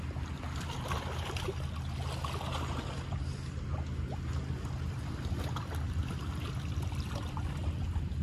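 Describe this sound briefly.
A motor hums steadily at a low pitch.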